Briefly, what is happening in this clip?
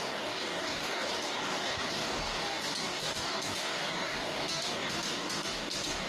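Model train running along a shelf-mounted track: a steady rolling rumble.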